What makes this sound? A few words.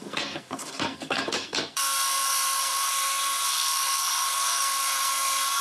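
power tools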